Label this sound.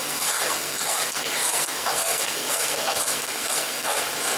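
cleaver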